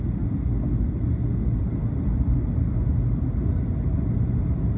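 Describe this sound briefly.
Steady low-pitched jet airliner cabin noise, engines and rushing air, heard from inside the cabin during the landing approach with flaps extended.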